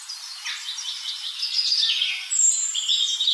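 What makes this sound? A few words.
songbird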